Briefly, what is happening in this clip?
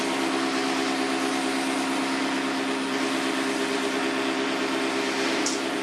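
Portable pressure washer running steadily while its spray lance jets water onto a split AC indoor unit, a steady motor hum under a hiss of spray.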